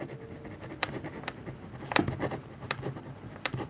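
Pen writing on paper: faint, irregular scratches and light ticks.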